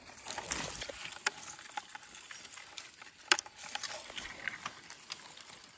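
A knife and gloved hands digging a wild mushroom out of dry leaf litter and soil: faint rustling and scraping, with a few sharp ticks, the sharpest about three seconds in.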